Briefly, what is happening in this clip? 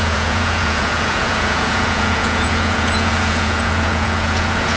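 Caterpillar 320 hydraulic excavator's diesel engine running steadily under load as it digs and loads a dump truck: a constant low drone with a faint high whine that wavers slightly above it.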